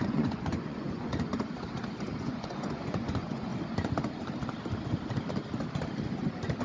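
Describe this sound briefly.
Miniature steam railway train running along its track, heard from a passenger car.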